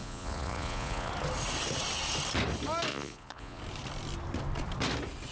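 Dirt jump bike tyres rolling on a concrete skatepark, then a sharp landing impact about two and a half seconds in, followed by a short shout. Another knock comes near the end.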